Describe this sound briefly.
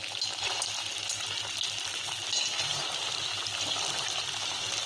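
Semolina kakara pitha dumplings deep-frying in hot oil.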